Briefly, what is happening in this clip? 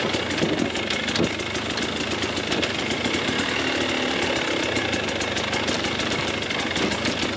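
KTM 300 XC-W two-stroke dirt bike engine under riding load.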